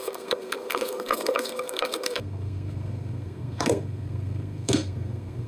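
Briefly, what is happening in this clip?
Hands squishing and kneading a big mass of thick, mostly fluffy slime in a bowl, a quick run of wet clicks and pops.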